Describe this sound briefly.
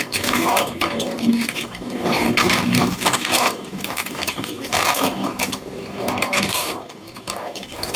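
Irregular scraping, rustling and clicking as a gloved hand twists stranded copper wire ends together into a splice.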